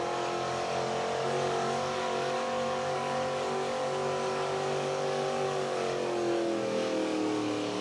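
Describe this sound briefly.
Chevrolet square-body pickup's engine running at high revs under load while pulling a weight-transfer sled over the dirt. Its pitch holds steady.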